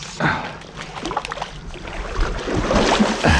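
Water splashing as a brown trout rises and takes a dry fly at the surface: a run of uneven splashes that grows louder toward the end.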